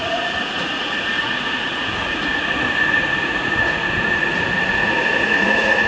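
Hankyu 9000 series electric train pulling away and accelerating: the traction motors whine and rise in pitch as it gathers speed, growing steadily louder as the cars pass.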